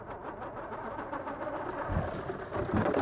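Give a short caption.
Electric motor of a 1/10-scale RC car whining as it speeds up, in four separate runs. Three of the runs end in a clatter of hard knocks as the plastic car hits the ramp and lands. The last crash knocks a wheel off.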